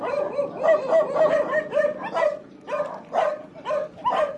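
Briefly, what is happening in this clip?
A dog barking.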